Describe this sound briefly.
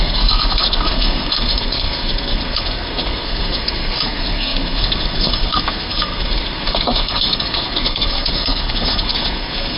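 European hedgehog crunching dry food pellets from a dish: an irregular run of small clicks and crunches over a faint hiss.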